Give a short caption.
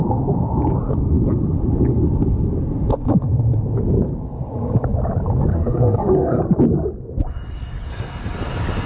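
Muffled underwater water noise picked up by a submerged camera: gurgling and rushing water dulled to a low rumble.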